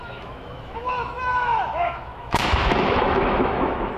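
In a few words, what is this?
artillery gun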